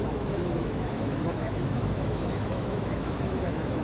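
Loud crowd babble: many voices talking over one another at once, steady throughout with no pauses.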